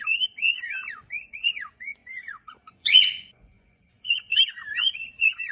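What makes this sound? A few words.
cockatiel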